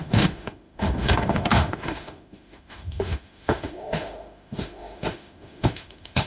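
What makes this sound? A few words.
handling knocks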